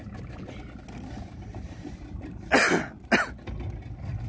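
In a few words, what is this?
outboard motor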